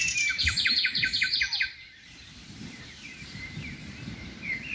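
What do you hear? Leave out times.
Songbirds singing and calling: several loud, fast rattling trills and many short chirps, over a low, steady wash of the sea.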